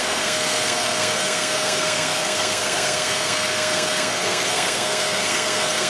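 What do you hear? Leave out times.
Steady machinery noise around a robotic box-palletizing cell.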